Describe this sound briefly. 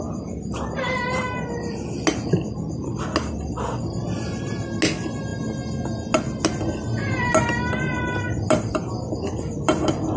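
Metal spoon clicking and scraping against a plate while eating, in sharp, separate clinks.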